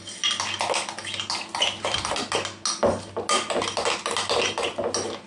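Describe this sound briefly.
Metal spoon stirring a thick yogurt-and-mustard dip in a glass bowl, clinking irregularly against the glass with a few sharper taps.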